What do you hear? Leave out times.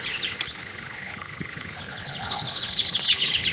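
Outdoor evening wildlife.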